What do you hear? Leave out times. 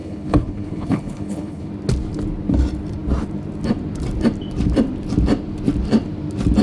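Long kitchen knife working a boiled octopus tentacle on a plastic cutting board.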